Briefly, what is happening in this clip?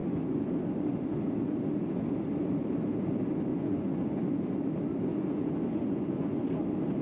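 Steady jet roar heard in the cabin of a Boeing 737 climbing out just after takeoff: the engines running at climb power along with the rush of air past the fuselage, low and even with no change in pitch.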